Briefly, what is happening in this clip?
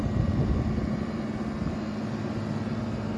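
1995 Caterpillar M318 wheeled excavator's diesel engine running steadily.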